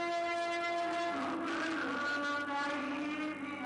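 A man's voice over a microphone and loudspeakers, chanting a devotional recitation in long held notes; the pitch steps down about a third of the way in. A low steady hum runs underneath.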